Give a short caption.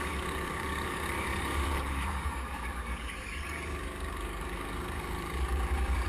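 Go-kart driving laps on an indoor track, heard from on board.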